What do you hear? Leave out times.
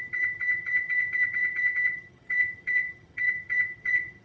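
Amana oven control panel beeping at each button press while the timer is set.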